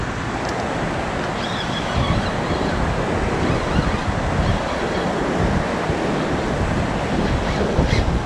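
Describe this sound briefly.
Steady rush of churning water from a spillway outflow, with wind buffeting the microphone.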